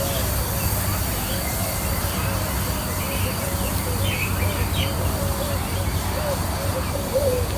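Outdoor park ambience: birds calling with short warbling notes and occasional brief chirps, over a steady low rumble and a faint steady high-pitched insect-like tone.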